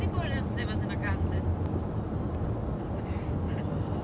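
Steady low rumble of road and engine noise inside a moving car's cabin, with a woman's voice briefly at the start.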